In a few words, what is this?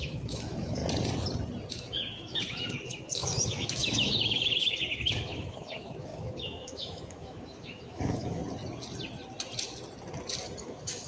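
songbird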